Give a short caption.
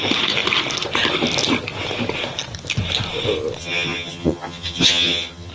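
Close-up eating sounds from a meal of pizza and chicken wings: repeated biting and chewing, with many short, sharp crunchy clicks throughout.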